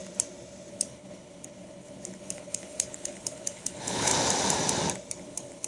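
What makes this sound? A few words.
vape atomizer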